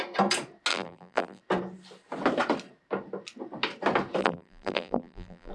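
Heavy winch power cables being handled and pulled along a Jeep's sheet-metal fender: a run of irregular knocks, scrapes and rubs.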